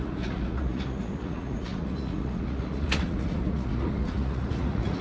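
A few scattered sharp knocks, the clearest about two and a half seconds in, over a steady low rumble: blows bashing a sailboat's propeller-shaft P bracket to work it loose.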